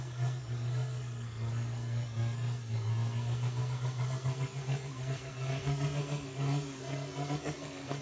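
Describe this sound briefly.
A motor on an off-road Toyota Hilux competition truck running hard and steadily under load.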